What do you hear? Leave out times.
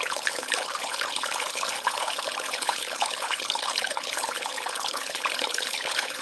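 Small woodland brook babbling steadily: a continuous trickle and splash of shallow running water, full of fine droplet sounds, with little low rumble.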